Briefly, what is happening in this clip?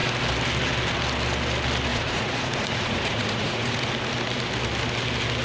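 HO-scale model freight cars rolling past, their wheels clicking over the rail joints and turnouts in a steady fine clatter.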